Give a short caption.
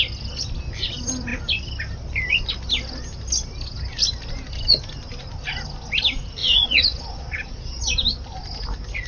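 Bush ambience: many birds chirping and whistling, with quick, varied calls throughout, over a steady high insect drone.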